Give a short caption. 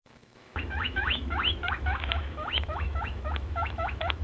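Rabbit squeaking.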